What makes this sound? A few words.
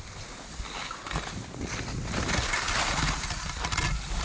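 wind noise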